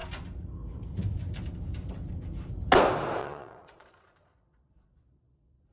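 A single loud gunshot about three seconds in, ringing on briefly in the enclosed indoor range. A few fainter sharp cracks come before it.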